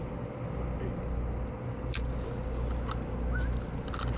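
Party boat's engine running with a steady low rumble and a constant hum, with two sharp clicks about two and four seconds in.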